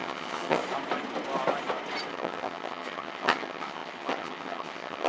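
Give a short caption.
Heritage railway carriage running along the track, heard from an open window: a steady rolling rumble broken by irregular clicks and knocks of the wheels over the rail joints.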